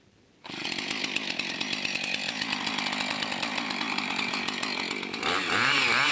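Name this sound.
chainsaw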